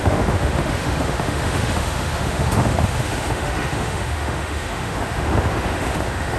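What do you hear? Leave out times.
Vehicle driving along a town street: a steady mix of engine and road noise, with passing traffic.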